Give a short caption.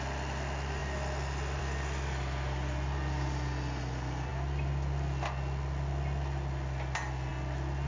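Skid steer engine running steadily under load while the machine works with a grapple root rake, with scattered sharp cracks and snaps of brush and branches being pushed and gripped.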